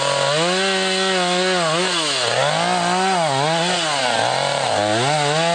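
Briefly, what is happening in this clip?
Husqvarna 440 two-stroke chainsaw cutting through a log at full throttle, its engine pitch repeatedly dipping under load and climbing back.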